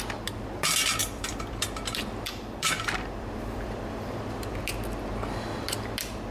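Irregular clicks and clinks of a metal spoon against steamed mussel shells as the meat is scooped out, the shells knocking on a stainless steel tray. The sharpest clusters come about half a second in, around two and a half seconds in and near the end.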